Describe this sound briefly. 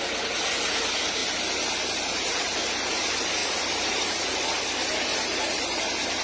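Fast floodwater rushing down a flooded street, a steady unbroken wash of water noise.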